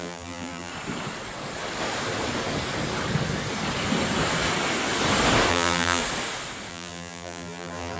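Ocean surf: a wave swells and breaks about five and a half seconds in, then washes out, with wind on the microphone.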